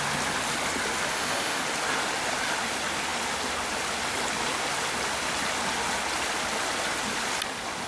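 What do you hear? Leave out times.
Shallow creek of rushing spring water running over rocks: a steady rushing.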